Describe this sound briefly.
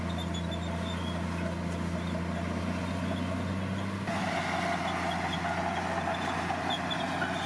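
Komatsu D60P crawler bulldozer's diesel engine running steadily under load as it pushes earth.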